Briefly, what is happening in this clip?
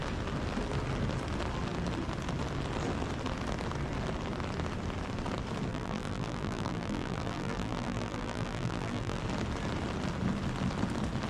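Steady rain falling on a city street: an even, unbroken hiss, with a low city rumble underneath.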